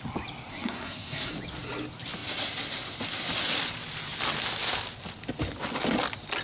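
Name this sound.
boat deck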